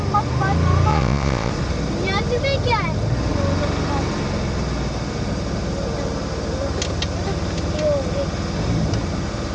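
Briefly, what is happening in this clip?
Suzuki Mehran's small three-cylinder petrol engine running steadily, heard from inside the cabin.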